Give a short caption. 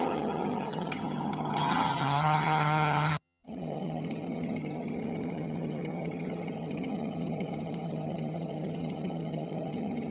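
Chainsaw running at low speed.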